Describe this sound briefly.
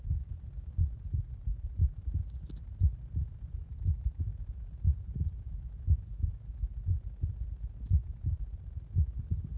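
A person's heartbeat recorded close up through the chest, just after waking: a steady, regular run of low lub-dub thumps.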